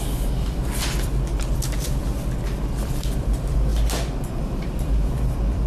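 Steady low drone of an ASD tug's diesel engines, with scattered clicks and knocks on top, the sharpest about a second in and again about four seconds in.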